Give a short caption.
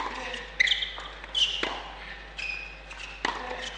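Tennis rally on an indoor hard court.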